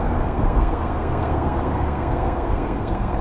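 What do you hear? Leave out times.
Mercedes-Benz car driving through city traffic, heard from inside the cabin: a steady low rumble of engine and tyres on the road, with a few brief whooshes.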